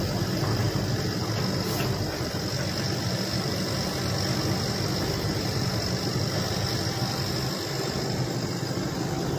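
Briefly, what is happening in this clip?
Shantui SE135 crawler excavator's diesel engine running steadily under load as it works its hydraulic arm.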